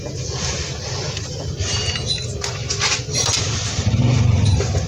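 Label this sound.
engine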